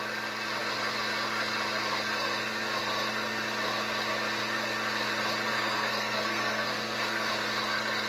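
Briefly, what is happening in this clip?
Walita Master Pro blender motor running steadily at high speed, blending a thick batter of whole jabuticaba fruit, seeds included, with oil, eggs and sugar.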